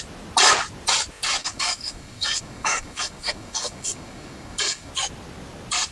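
Hand-pumped fine-mist spray bottle squirting water onto wet watercolour paper in about fifteen short hisses. The first two are the loudest and the rest are fainter and quicker. The mist is breaking up the edge of a wet wash.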